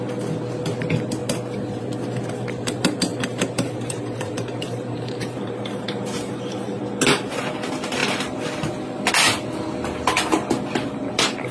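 Small metallic clicks and clinks of a screwdriver on the screws of an electric water pump's terminal-box cover and of the cover plate being handled, with a couple of louder knocks about halfway through and a few more near the end, over a faint steady hum.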